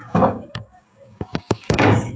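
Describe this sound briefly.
Rustling of a plastic bag of bird feed and soft voice-like sounds.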